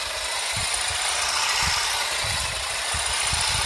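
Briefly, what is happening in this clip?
GeoTech Olive Picker 400 EVO battery-powered electric olive harvester running, its toothed combs beating rapidly in the olive branches with a steady mechanical rattle.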